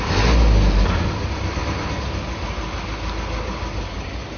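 Low, steady rumble of vehicle engines idling, with a louder swell of rumble and hiss in the first second that then fades.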